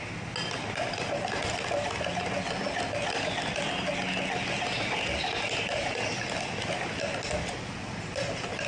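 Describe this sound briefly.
A wire whisk stirs thin batter in a glass bowl, clinking irregularly against the glass between wet swishing strokes. The batter is being beaten smooth to work out the lumps.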